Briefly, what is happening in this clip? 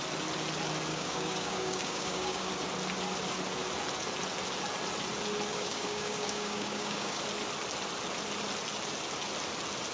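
Heavy rain falling steadily, a dense even hiss of drops.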